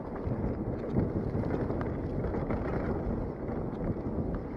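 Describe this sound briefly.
Mountain bike running fast down a dirt singletrack: a steady, muffled rumble of tyres on dirt and the bike rattling, with sharp knocks over bumps.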